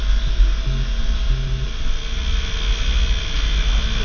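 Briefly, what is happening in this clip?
Electric tattoo machine running steadily, a low droning hum with a thin high whine above it.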